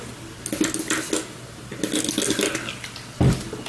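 A tissue wetted with isopropyl alcohol rubbing and dabbing on a laptop processor chip to clean off old thermal paste, with small scratchy clicks in short spells. Near the end come two louder knocks as the plastic isopropyl bottle is handled.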